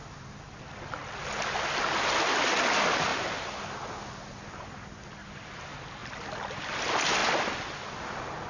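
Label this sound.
ocean waves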